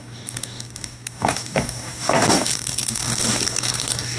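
Pop Rocks popping candy crackling in a mouth held close to the microphone. After about a second and a half of quiet come many small, irregular pops and crackles, thickest in the second half.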